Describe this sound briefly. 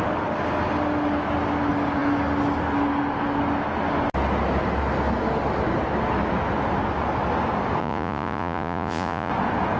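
Steady road traffic noise from an urban expressway: a continuous hiss of passing vehicles.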